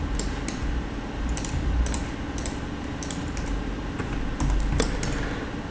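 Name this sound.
computer keyboard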